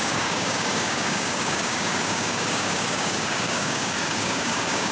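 Shallow river rapid: water rushing steadily over rocks, an even, unbroken hiss.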